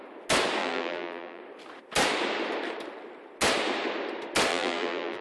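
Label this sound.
rifle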